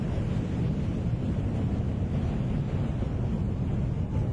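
Flash flood of muddy water and boulders rushing down the valley: a loud, steady, deep rushing noise with no let-up.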